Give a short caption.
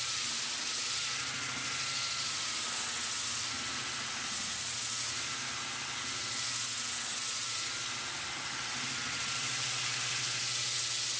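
Makita rotary sander/polisher running steadily, its 40-grit disc on an oversized foam pad grinding across walnut end grain to level a cutting board. The motor hum holds a constant pitch, and the level swells gently as the pad is moved over the board.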